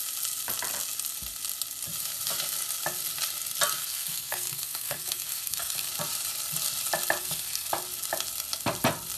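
Diced onion sizzling in hot olive oil in a stainless steel saucepan, a steady hiss with many short clicks as a wooden spoon stirs and scrapes against the pan.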